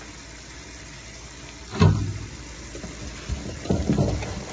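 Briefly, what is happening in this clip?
Spiced canned-tuna mixture frying in a pan, a steady quiet sizzle.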